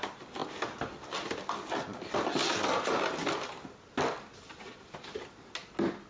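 Cardboard box and plastic packaging rustling and scraping as the inner tray is slid out of the box, then two sharp knocks on the desk, the louder near the end as the box is set down.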